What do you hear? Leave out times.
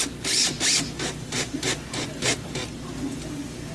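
Cordless drill driving self-drilling screws through a water heater's metal flange into an RV sidewall.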